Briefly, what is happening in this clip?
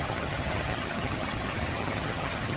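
Small ripples lapping on a wet sandy shoreline: a steady, continuous wash of shallow water, with a couple of slightly louder laps.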